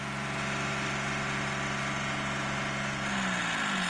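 Compact tractor's diesel engine running steadily as the tractor is eased up into position, its pitch rising slightly near the end.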